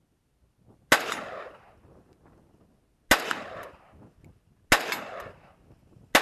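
Four single rifle shots from an AK-47, fired one at a time about one and a half to two seconds apart. Each crack trails off in an echo lasting about half a second.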